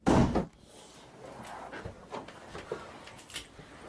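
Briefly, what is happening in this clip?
After a moment of silence, a sudden loud bang.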